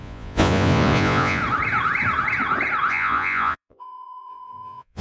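A loud firework blast about half a second in, followed by a car alarm wailing up and down nearly three times a second. It cuts off abruptly, and a steady test-pattern beep plays for about a second.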